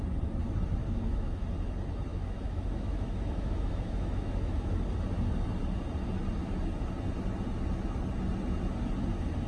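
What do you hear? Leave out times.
Steady low rumble of a car driving along a road: engine and tyre noise, with no sudden changes.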